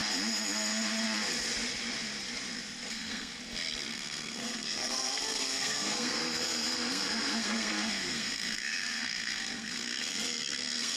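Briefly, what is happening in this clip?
Motocross bike engine revving up and down as the rider accelerates and backs off, heard from on board with wind noise. A few sharp knocks stand out.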